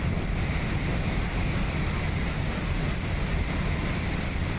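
N700-series Shinkansen passing through the station at high speed, making a loud, steady rushing noise as the train runs by.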